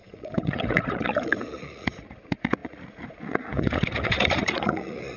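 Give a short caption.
Water sloshing and gurgling around a camera bobbing in and out of the water at the surface.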